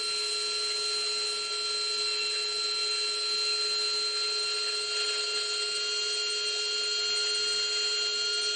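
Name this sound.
rotary tool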